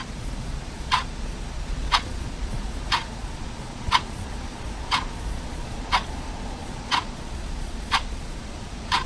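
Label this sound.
clock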